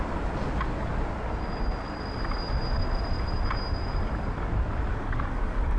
Legnica, Polska - reggae traffic light
Legnica, Poland, 11 October 2014, 14:24